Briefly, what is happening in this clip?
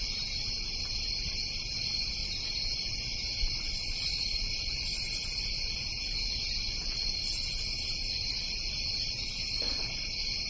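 Night insects chirping in a steady high-pitched chorus.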